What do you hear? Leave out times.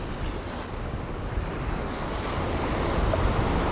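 Small sea waves washing and breaking over the shallows.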